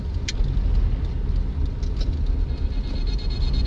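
A car in motion: steady low road-and-engine rumble, with one brief high click about half a second in.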